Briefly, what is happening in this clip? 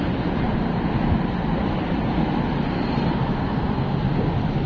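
Steady road traffic noise.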